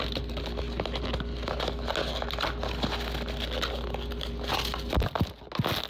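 A plastic blind-bag packet being crinkled and torn open by hand close to the microphone, with scattered small clicks of handling and two louder knocks near the end.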